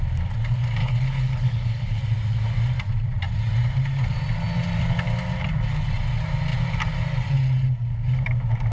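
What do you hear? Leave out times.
Old stock car's engine heard from inside the cabin, its note rising and falling again and again as the driver works the throttle through the laps, with scattered knocks and rattles.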